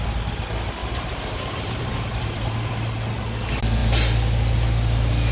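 A low, steady rumble of background noise, which steps up in level about three and a half seconds in, with a brief burst of hiss just before the change.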